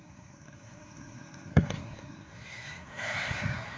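A distant aerial firework shell bursts with a single sharp boom about two seconds in, which dies away quickly. Near the end comes about a second of hissing noise.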